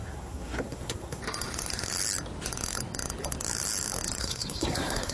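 A fishing reel's clutch (drag) ticking in rapid runs, starting about a second in, as a hooked carp pulls line off the spool.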